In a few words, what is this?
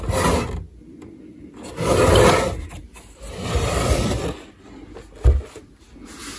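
handling noise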